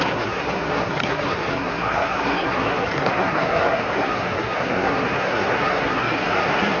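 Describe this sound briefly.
AgustaWestland AW189 twin-turbine helicopter flying overhead just after lift-off: a loud, steady whine of turbines and beat of main rotor.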